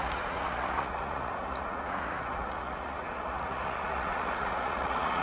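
Steady rushing noise of distant road traffic, growing slightly louder in the second half.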